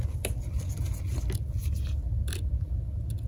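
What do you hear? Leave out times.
Small tri-point screwdriver backing out the tiny screws of an iPhone X's display-connector bracket: faint scratching and ticking of the metal bit on the screw heads.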